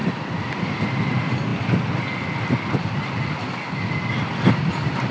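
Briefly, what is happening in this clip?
Hero Splendor single-cylinder four-stroke motorcycle running steadily on a rough dirt road, its engine blending with road and traffic noise, with a few light knocks.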